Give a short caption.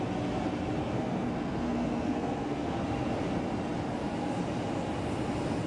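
500 series Shinkansen pulling out and accelerating past, its electric traction motors whining over the rumble of the cars rolling by. The whine holds a steady pitch.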